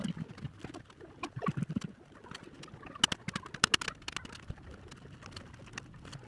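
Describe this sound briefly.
Willow withies creaking, clicking and rustling as a large woven willow piece is handled and its upright rods are bent and worked, with many irregular sharp clicks and cracks.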